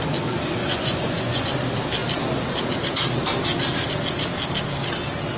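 Stiff brush scrubbing grease and grime off a motorcycle's front sprocket and chain area: quick scratchy strokes, a few a second, with two sharper clicks about three seconds in.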